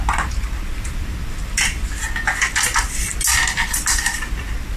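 Stainless steel pet food bowls clinking and rattling in their wire stand as a kitten eats from them. A scatter of light metallic clinks with a brief ringing note, the loudest about three and a half seconds in.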